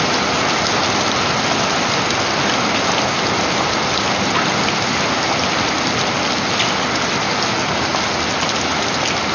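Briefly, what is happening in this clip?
Steady rain falling on a wet concrete street and garden plants: an even hiss with a few sharper drops close by, easing a little over the half-minute.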